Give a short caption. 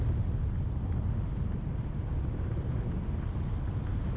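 Wind buffeting the microphone of a camera on a moving motorcycle: a steady, dense rush with a heavy low rumble.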